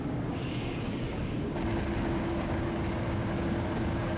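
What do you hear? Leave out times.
Heritage diesel locomotive running with a heavy, steady engine sound and train noise on the rails.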